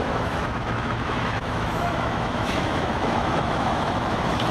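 Steady rumble of vehicle engines and road traffic, with no distinct bangs or other separate events.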